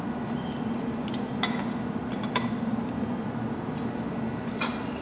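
A handful of light clinks and clicks of eating utensils against dishes, spread across a few seconds, over a steady low hum.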